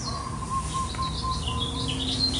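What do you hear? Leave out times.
Birds chirping and calling over a low, steady background hum.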